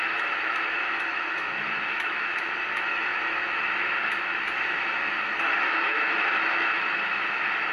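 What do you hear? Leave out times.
Gemtronics GTX-66 40-channel CB radio hissing with steady static from its speaker as the channel selector is stepped up through the channels, with faint, quick clicks from the knob.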